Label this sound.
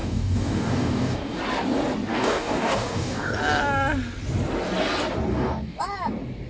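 pressure washer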